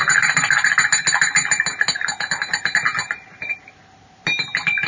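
A paintbrush being rinsed in a water pot, its handle rattling against the inside of the pot in a fast run of clicks with a faint ring. The clicking stops for about a second after three and a half seconds, then comes back in a shorter run.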